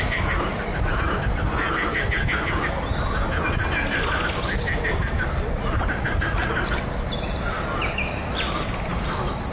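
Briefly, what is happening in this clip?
Pond-side outdoor ambience.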